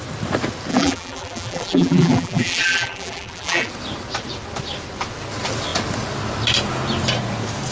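A few sharp knocks, about four, of a thin wooden rolling pin and hands on a round wooden board as sheets of dough are rolled out and handled, with a short rustle about two and a half seconds in.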